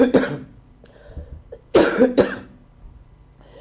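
A man coughing in two short fits about two seconds apart, each a few harsh coughs close to the microphone.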